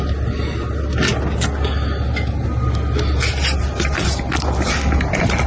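A steady low rumble with a few sharp clicks and knocks, two about one and a half seconds in and a quicker group of three near the end, from the dash switches and controls of an older truck's cab being handled before starting the engine.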